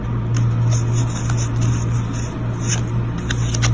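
Pokémon trading cards being slid and flipped through in the hands: light scraping and clicking of card stock, with a sharper click about three seconds in, over a steady low hum.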